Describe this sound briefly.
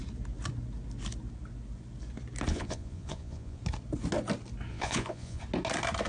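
Sticky slime poked, pressed and kneaded by hand, giving a string of sharp clicks and pops.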